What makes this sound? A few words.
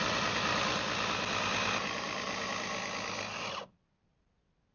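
drill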